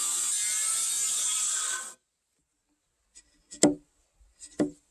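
Electric circular saw cutting into the end of a timber beam, stopping abruptly about two seconds in. After a pause come sharp woody knocks as a chisel is driven into the saw kerfs to break out the waste wood: a faint one, then two loud ones about a second apart.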